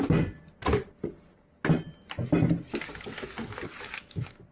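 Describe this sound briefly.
Plastic wrapping and a cardboard box rustling and crinkling as a packaged teapot set is unpacked, with scattered knocks.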